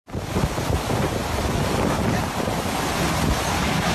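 Violent tornado wind with driving rain, heavy wind buffeting on the phone's microphone, starting suddenly a moment in. A sharp knock comes near the end.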